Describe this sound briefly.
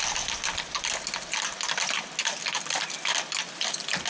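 Many shod police horses of a mounted escort walking on pavement.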